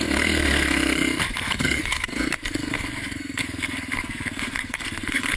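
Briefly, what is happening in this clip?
Dirt bike engine running under changing throttle while riding over rough ground, the note rising and falling.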